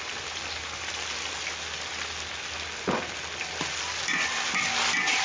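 Pork and wood ear in sauce sizzling steadily in a wok just after dark soy sauce goes in. A single knock about three seconds in, then a metal spatula scraping and stirring against the wok in repeated strokes.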